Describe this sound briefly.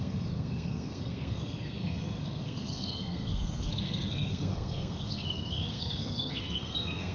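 Small birds chirping and singing over a steady low background rumble, an outdoor ambience bed.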